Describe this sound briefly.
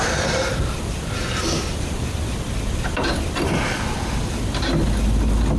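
Hand tools on a car's steering joint: scattered metal clicks and clinks as a spanner and socket are fitted to and worked on the nut, with light handling rustle between them.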